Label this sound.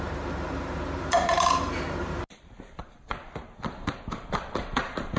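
dog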